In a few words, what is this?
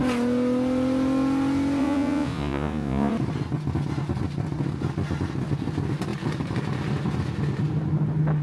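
car exhaust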